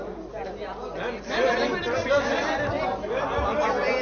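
Overlapping chatter of several people talking at once, louder from about one and a half seconds in.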